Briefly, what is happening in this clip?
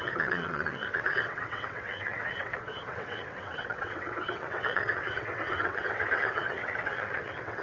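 Countryside ambience: a dense, steady, pulsing chorus of calling animals.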